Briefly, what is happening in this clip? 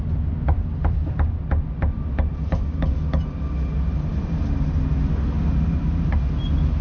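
Heavy cleaver chopping braised meat on a thick wooden chopping block.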